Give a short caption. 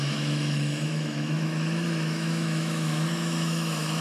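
International 1066 Super Farm pulling tractor's diesel engine running flat out under the load of the sled. Its pitch sags several times and partly recovers as the drag bogs it down.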